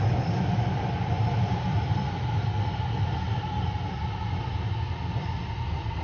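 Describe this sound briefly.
Beijing Subway Line 7 train pulling into a station out of the tunnel. Its rumble builds as it arrives, is loudest as the cars pass, and eases as the train slows, with a whine that rises slowly in pitch.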